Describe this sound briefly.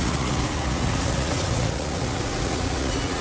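A freight train's cars roll past on the rails with a steady heavy rumble and clatter.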